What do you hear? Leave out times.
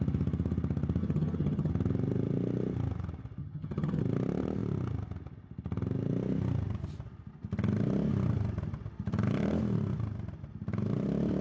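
TVS Apache RTR 180's single-cylinder engine heard through an Akrapovic carbon-fibre slip-on silencer, revved in a string of quick throttle blips.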